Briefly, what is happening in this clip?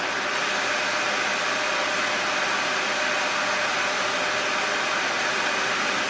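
Dyson Ball Animal upright vacuum cleaner running over carpet: a steady motor whine with rushing suction.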